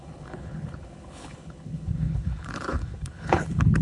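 Wind buffeting a handheld phone microphone, an uneven low rumble, with a few sharp clicks and knocks of handling near the end.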